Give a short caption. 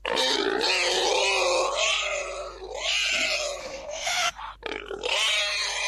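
A run of livestock and wild animal calls. It opens with a long, falling cow moo.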